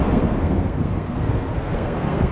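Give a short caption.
Ocean surf breaking and washing onto a sandy beach in a steady wash, with wind buffeting the microphone.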